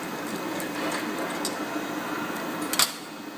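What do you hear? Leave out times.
Butyl rubber sheet extrusion line running: a steady mechanical hum from the belt-driven roller winder and its motor.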